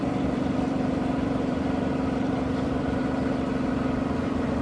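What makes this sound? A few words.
semi truck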